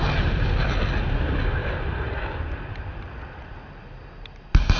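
Rockets launching from an M142 HIMARS launcher. The rushing roar of one rocket motor fades over about four seconds as it climbs away, then the next rocket fires with a sudden loud blast near the end.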